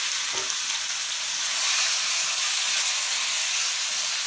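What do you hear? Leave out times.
Chopped garlic sizzling gently in hot oil in a wok, with a wooden spatula clicking and scraping against the pan as it is stirred.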